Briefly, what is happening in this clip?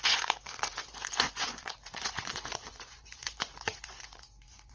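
Foil trading-card booster pack being torn open and its wrapper crinkled by hand.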